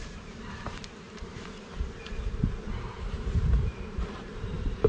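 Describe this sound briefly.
Honey bees buzzing steadily around a wooden swarm trap box as its lid is pried open with a hive tool, with a few sharp clicks and scrapes of the tool on the wood.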